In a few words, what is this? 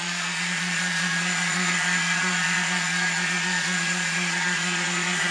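sander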